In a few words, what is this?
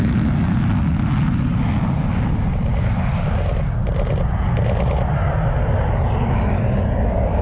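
jet engine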